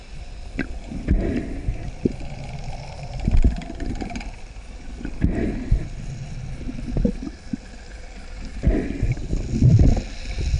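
Underwater sound of a diver hauling in a speared mangrove snapper on the spear's line: a muffled low rush of water movement with several sharp knocks, and a louder low rush about nine and a half seconds in.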